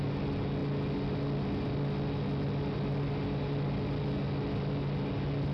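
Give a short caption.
Jet airliner's turbofan engine heard from inside the passenger cabin in flight: a steady, loud drone made of a constant low hum with an even rushing hiss over it.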